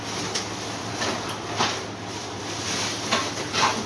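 A few soft clicks and rustles, about five spread over the seconds, above a low steady hum: handling noise as a bassoon is readied, just before it is played.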